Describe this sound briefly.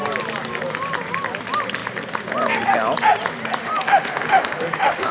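Voices talking in the background, with no words clear enough to make out, over a low steady hum.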